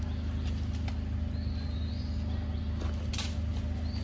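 Outdoor background: a steady low hum with faint, short high chirps, broken by a few sharp clicks, the loudest a little after three seconds in.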